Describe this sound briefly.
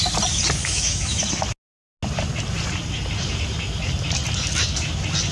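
Outdoor ambience: small birds chirping, with scattered light clicks over a steady low hum.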